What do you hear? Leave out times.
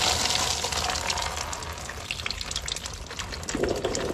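Green engine coolant gushing and splattering out of a just-disconnected coolant hose on an 84 Pontiac Fiero's under-car coolant tube as the cooling system drains.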